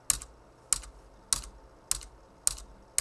Sound effects > Objects / House appliances
Pressing a backspace button on a keyboard.